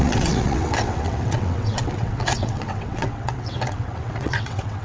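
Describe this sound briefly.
A plastic electrical box and cable being handled and pushed into a plastic recessed wall box.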